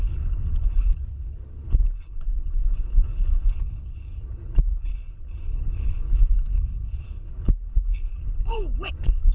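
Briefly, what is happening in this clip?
Mountain bike ridden fast over a dirt trail, heard from a rider-worn action camera: heavy wind rumble on the microphone over tyres rolling on dirt and the bike rattling.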